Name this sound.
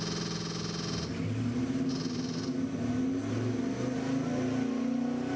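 car engine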